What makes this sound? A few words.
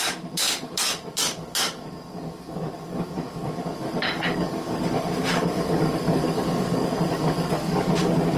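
hammer and anvil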